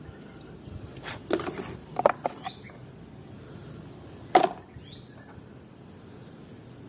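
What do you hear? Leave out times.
Hard plastic toy figures and toy guns, slick with mud, knocking and clattering as they are picked up and put down.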